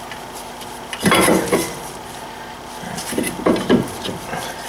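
Metal brake parts clanking and scraping as they are handled, with one louder clank a little over a second in, then a few lighter knocks and clicks.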